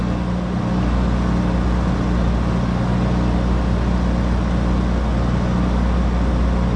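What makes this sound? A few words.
car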